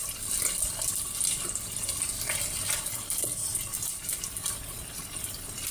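Spatula stirring and scraping against a steel pot of boiled potatoes and chicken, with irregular clicks, over the steady hiss of the leftover cooking water bubbling away.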